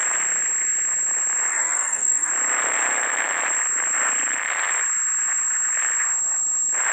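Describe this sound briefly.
Motorcycle ride on a dirt trail, picked up by a helmet camera.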